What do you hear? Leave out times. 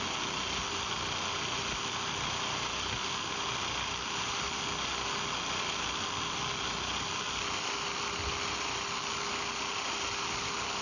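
Biax electric power scraper running steadily as its blade strokes rapidly over a cast iron machine way, with a constant hum. This is step scraping: metal is being taken off to bring one end of a boring mill saddle down to a plane.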